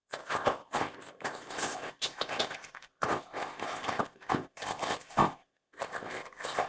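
Plastic wax-melt tubs and packaging handled and rummaged through by hand: irregular crinkling rustles and light knocks.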